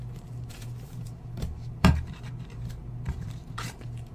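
Baseball trading cards being handled and shuffled through, cards sliding and rubbing against one another, with light clicks and one sharp tap a little over one and a half seconds in. A faint low hum runs underneath.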